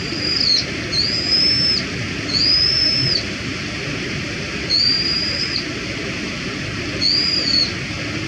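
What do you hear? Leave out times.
Brown-eared bulbul giving its everyday call.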